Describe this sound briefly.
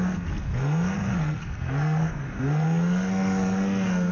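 Snocross racing snowmobile engine, heard close up from the rider's helmet camera, revving up and dropping back over and over as the throttle is worked through the track, over a heavy rush of track and air noise.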